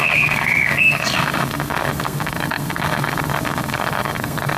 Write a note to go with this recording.
Drone air conditioner, crackling on the loud speaker, bird